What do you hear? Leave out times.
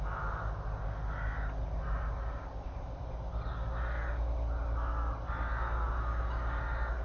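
Rooks and crows cawing, call after call throughout, some overlapping, over a steady low rumble.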